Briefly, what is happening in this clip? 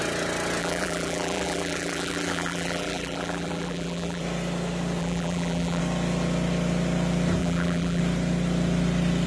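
Small engine-driven water pump running steadily under load, pumping water through a hose into a 1000-litre IBC tank, with water rushing from the hose outlet.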